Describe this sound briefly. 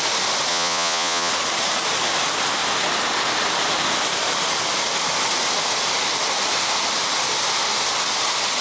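Artificial rock waterfall: water cascading down a stepped pile of boulders into a pool, a steady, even rush of falling water.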